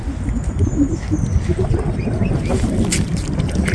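Low, uneven rumble of wind on the microphone, with small soft pecks and rustles as a mute swan forages in the grass and mud at the water's edge. A single sharp click about three seconds in.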